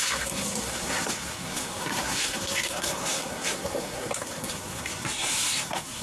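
Water splashing and dripping, with many small ticks and knocks through it.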